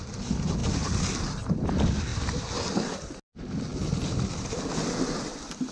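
Wind buffeting the camera microphone over the rumble and rattle of a mountain bike riding a dirt trail, with scattered knocks from the ground. The sound cuts out completely for an instant about halfway through.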